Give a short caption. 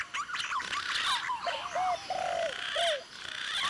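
Bird-lure recording of spotted dove (tekukur) and green pigeon (punai) calls answering each other: phrases of whistled notes that glide up and down, repeating with short gaps.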